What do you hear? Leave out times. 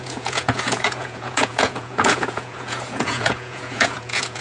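Cardboard and plastic packaging of a knife set being handled.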